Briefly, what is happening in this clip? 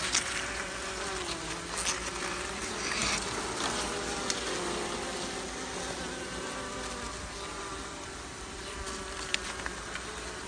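Honeybees buzzing faintly around an opened hive, several wavering buzzes overlapping.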